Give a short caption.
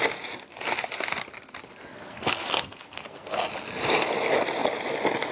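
Dried corn husks crackling and rustling as they are handled and pressed down into a bucket of water to soak for tamales, with some sloshing of the water.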